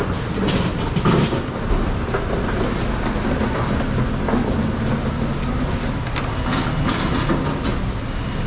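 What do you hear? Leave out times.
Steady low background rumble, with scattered short scrapes and clicks of a peeler and knife working a green guava over a plastic cutting board.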